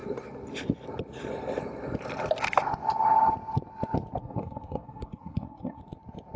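Sailboat's engine running steadily while motoring under way, with water splashing along the hull and irregular knocks.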